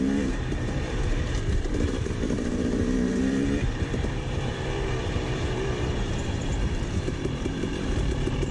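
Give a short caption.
KTM 300 XC single-cylinder two-stroke dirt bike engine being ridden on a trail, revving up and falling back again and again as the throttle is worked.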